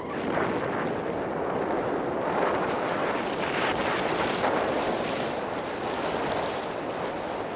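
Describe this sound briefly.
Wind rushing over the microphone of a paraglider pilot in flight.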